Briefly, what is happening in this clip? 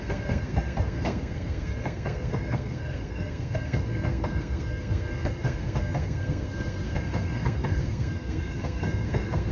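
A freight train's wagons rolling steadily past close by: a low rumble with rapid clickety-clack of the wheels over rail joints and thin, steady high tones from the wheels.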